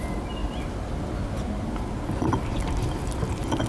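Granite pestle working wet pesto in a granite mortar, with a few stone-on-stone knocks about two and a half seconds in and again near the end.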